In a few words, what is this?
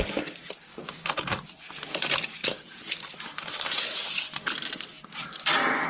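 handling noise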